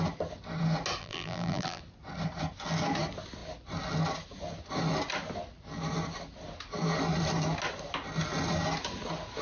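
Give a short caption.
Drawknife shaving a wooden axe handle held in a shaving horse.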